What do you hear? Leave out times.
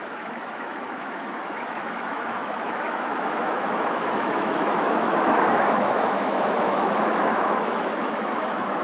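Steady rushing of flowing water.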